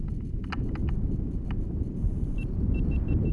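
Wind buffeting the helmet-camera microphone, a loud low rumble, with a few light clicks. From about two and a half seconds in comes a run of short, evenly spaced high beeps.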